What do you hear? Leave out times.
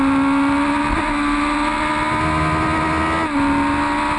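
Suzuki GSX-R 1000 K5's inline-four engine running hard at road speed. Its note rises and falls with the throttle.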